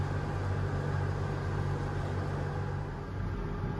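Sailing catamaran's engine running steadily as the boat motors along, a low hum with water and wind noise over it. About three seconds in, the steady hum gives way to a rougher rumble.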